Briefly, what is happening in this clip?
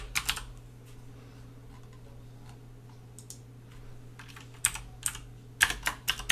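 Typing on a computer keyboard: several bursts of rapid keystrokes with short pauses between them.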